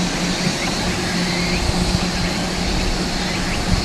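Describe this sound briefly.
Outdoor ambience.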